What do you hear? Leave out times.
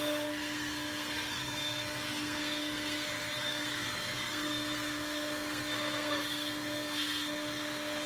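Three-spindle CNC mortising machine running, its high-speed electric spindles whining steadily as router bits cut slot mortises into wooden strips. A low hum under the whine breaks off and returns several times.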